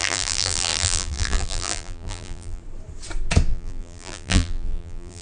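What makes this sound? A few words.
card pack wrapper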